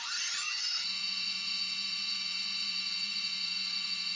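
Micro Gear CX20 quadcopter's brushless motor, driven through its ESC by the throttle, starting suddenly and spinning up over about a second to a steady high whine. This is the motor test run that follows its ESC calibration.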